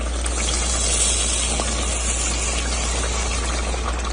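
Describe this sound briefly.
Tomato stew simmering and bubbling in a cooking pot while a wooden spoon stirs it, with scattered knocks of the spoon on the pot.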